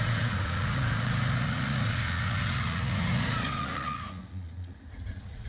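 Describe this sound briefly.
A 1979 Chrysler Cordoba's 360 V8 doing a burnout.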